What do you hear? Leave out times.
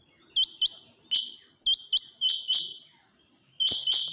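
Caged rain quail calling.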